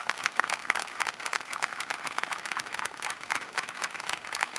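Crowd of spectators applauding, a dense, steady patter of many hands clapping.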